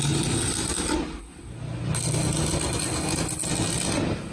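Stick (arc) welding on a steel front axle housing: the arc crackles and sizzles steadily, breaks off about a second in, and is struck again just under a second later, running until shortly before the end.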